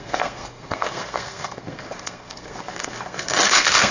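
Fabric cable carrying pouch rustling as it is handled and folded, with a louder burst of rustling about three seconds in.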